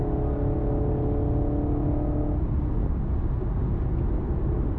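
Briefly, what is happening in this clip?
Honda S2000's four-cylinder engine running at steady freeway speed, heard inside the open-topped cabin together with tyre and wind noise.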